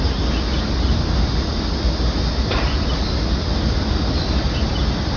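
Steady outdoor background noise with a low rumble, and one faint brief sound about two and a half seconds in.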